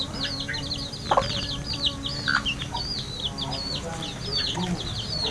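Young kampung chicks peeping: a continuous stream of short, high, downward-sliding peeps, several a second, faint, with an occasional lower, shorter call among them.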